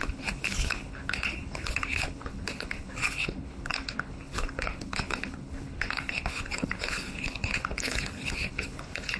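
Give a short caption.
Segmented plastic slug fidget toy being bent and twisted close to the microphones, its jointed segments making rapid, irregular small clicks and crackles.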